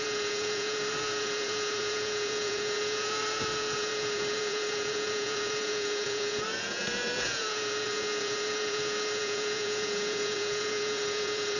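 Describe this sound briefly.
A handheld electric power tool running continuously at high speed.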